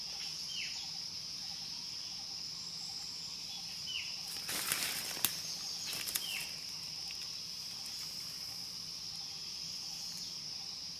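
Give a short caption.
Steady high insect chorus throughout.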